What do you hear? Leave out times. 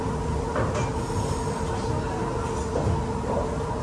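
Forks clinking and scraping on iron steak hot plates a few times, over a steady machine hum with a held tone in it.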